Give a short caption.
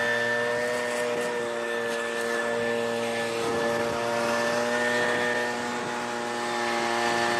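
A truck engine running steadily at a constant speed, loud and even.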